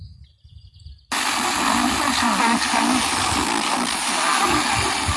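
FM radio receiver stepping between stations: it goes nearly silent for about a second, then a weak station comes in under heavy static hiss with faint programme sound beneath it.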